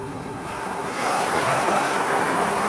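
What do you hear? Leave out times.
Ocean surf.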